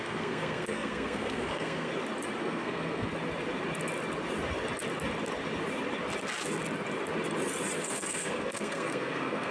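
Steady noisy background rumble with scattered small clicks and crackles of a cat crunching dry kibble, the loudest crackle about two-thirds of the way in.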